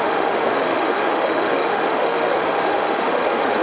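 Eurocopter EC135 helicopter's twin turbine engines and main rotor running at flight RPM on the ground, heard inside the cockpit as a steady rushing noise with a faint high whine.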